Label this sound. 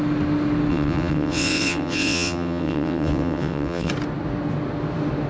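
machinery hum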